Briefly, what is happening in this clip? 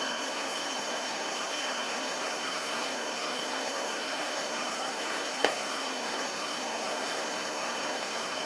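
A steady mechanical hum and hiss, broken by a few isolated sharp crunches of a Shar-Pei chewing raw chicken rib bones.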